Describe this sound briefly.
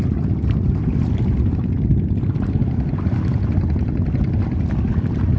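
Water sloshing and trickling as a plastic crate of fish is dipped and rinsed in shallow sea water, over a steady low rumble.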